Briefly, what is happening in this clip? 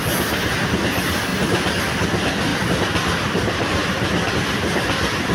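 Loaded coal wagons of a long Indian Railways freight train rolling past, their wheels running steadily over the rails.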